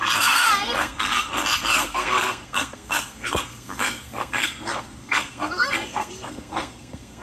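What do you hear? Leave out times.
Flock of flamingos honking, goose-like calls repeated over and over and overlapping, in clusters.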